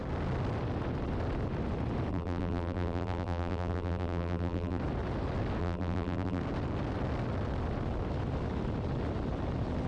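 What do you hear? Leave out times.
Onboard sound of an open-cockpit race car at speed on a hill climb: the engine running hard under heavy wind rush over the microphone, loud and steady.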